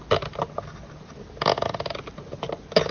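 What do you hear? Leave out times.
Mechanical rotary encoder turned back and forth by hand, faintly clicking through its detents in quick runs, with fingers rubbing on the metal shaft.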